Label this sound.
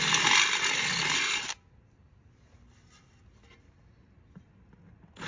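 power drill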